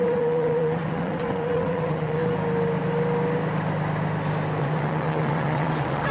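Heavily loaded Ford L8000 cargo truck on a rough dirt track: its engine runs with a steady low hum and a steady high whine. The whine ends about four seconds in and the engine hum falls away about six seconds in.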